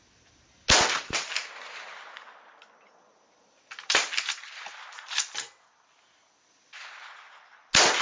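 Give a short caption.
Mosin-Nagant M91/30 bolt-action rifle firing 7.62×54R.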